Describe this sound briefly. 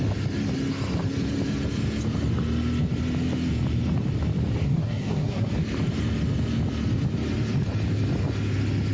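Yamaha Ténéré 700's parallel-twin engine running under way on a dirt road, its pitch rising and falling gently with the throttle, with wind on the microphone.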